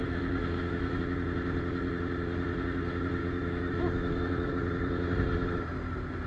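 Motorcycle engine running steadily under way. About five and a half seconds in, the engine note drops and gets quieter as the throttle is eased off.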